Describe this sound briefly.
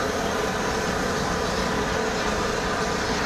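Merchant Navy class steam locomotive standing with steam up, giving a steady hissing hum with several held tones.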